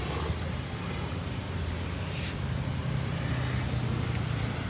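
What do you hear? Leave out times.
Steady road traffic rumble.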